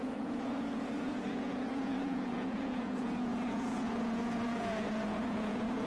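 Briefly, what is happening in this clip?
A pack of winged minisprint race cars running flat out around a dirt oval, many engines overlapping in a continuous, wavering drone that swells and fades as the field passes.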